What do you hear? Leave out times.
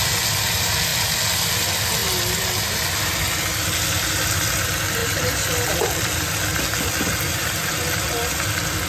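Beef, tomato and spices sizzling in a hot wok as a wooden spatula stirs them, over a steady low hum.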